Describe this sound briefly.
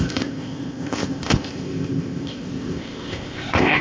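Whole tomatoes being dropped into a steel pot of cocoyam chunks in water.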